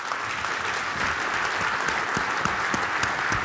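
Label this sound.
audience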